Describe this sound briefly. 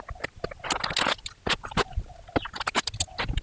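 Cardboard shipping box being handled and its taped edges worked open: crackling, scraping cardboard and tape.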